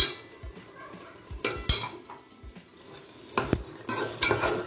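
A spoon stirring and scraping through biryani masala of sautéed onion, tomato and yogurt in a cooking pot, over a sizzle, with several sharp knocks of the spoon against the pot.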